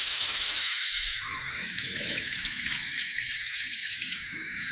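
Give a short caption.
Brief toothbrush scrubbing.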